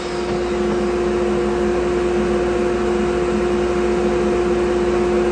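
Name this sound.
table saw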